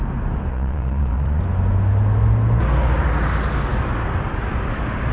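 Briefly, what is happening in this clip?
Steady road traffic noise: a continuous rush of passing cars' tyres and engines.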